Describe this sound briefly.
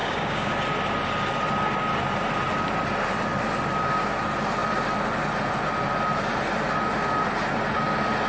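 Komatsu D155A bulldozer's diesel engine running steadily as it works, with a back-up alarm beeping at an even rate over the engine noise.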